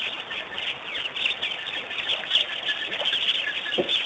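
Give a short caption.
Many birds chirping and calling at once in a steady, dense chorus of short, high notes.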